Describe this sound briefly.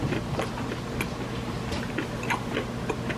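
A person chewing a mouthful of soft filled doughnut with the mouth closed.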